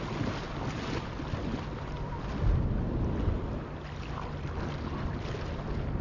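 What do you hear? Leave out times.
Sea water washing and sloshing in the shallows as waves come in, with wind buffeting the microphone.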